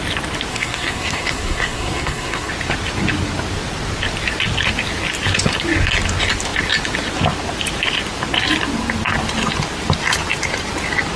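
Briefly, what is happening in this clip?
A cat chewing and crunching a raw chicken head close up: a continuous run of irregular, wet crunches and clicks of teeth on bone and gristle.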